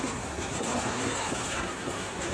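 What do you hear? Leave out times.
Freight train of open steel coal wagons rolling past, a steady rumble and clatter of wagon wheels on the rails.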